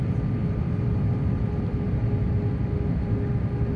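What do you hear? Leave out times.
Airbus A319 cabin noise on approach: a loud, steady rumble of engines and airflow with a faint steady whine.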